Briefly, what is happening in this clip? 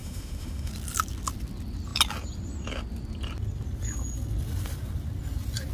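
Crisp crunching of a raw cucumber being bitten and chewed.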